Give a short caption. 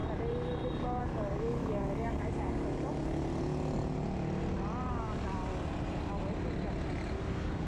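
Steady road and wind noise from a motorbike ride, with the scooter's engine and passing motorbike traffic.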